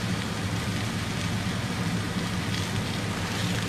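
Steady hiss with a low hum underneath, and faint crinkling of a plastic bag near the end as baby carrots are tipped into a roasting pan.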